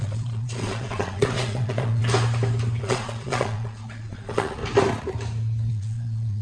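Mother dog eating turkey from a metal tray: irregular clicks and patter over a steady low hum.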